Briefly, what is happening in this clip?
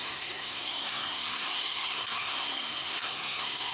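Small model train running on its track: a steady, rattling mechanical clatter of wheels and motor that swells and fades as the train moves around the layout.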